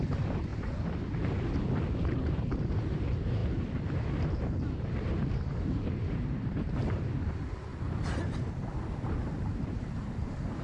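Heavy wind rushing and buffeting on the microphone of a road bike rider going flat out in a sprint, a loud, steady rumble.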